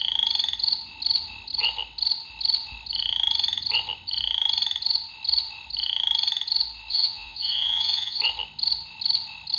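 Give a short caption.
Recorded nature sound of crickets chirping in a fast, even pulse.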